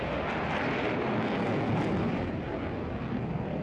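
Boeing F-15SG fighter jet's twin engines, a loud, steady jet noise as the aircraft climbs vertically while releasing flares.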